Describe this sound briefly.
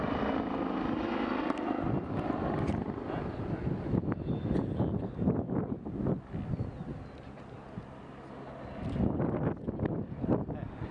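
Bölkow Bo 105 helicopter flying aerobatic manoeuvres: rotor and twin turbine engines heard from the ground, the sound swelling and shifting as it turns.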